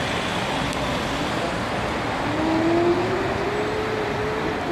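Steady vehicle or traffic noise, with a tone that slowly rises in pitch starting about two and a half seconds in and a single sharp click about half a second in.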